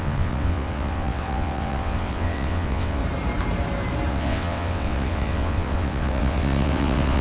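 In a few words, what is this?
traffic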